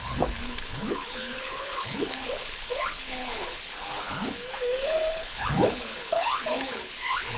humpback whales, Boucan cannot, ile de la reunion
19 September 2010, 11:44